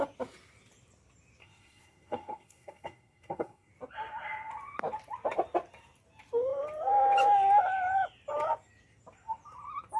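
Light Brahma chickens clucking: a quick run of clucks at the start, then a few short scattered sounds, then two drawn-out calls. The second call is the loudest and lasts nearly two seconds.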